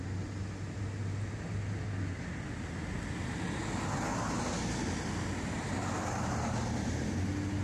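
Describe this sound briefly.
Street traffic, with two vehicles passing close by.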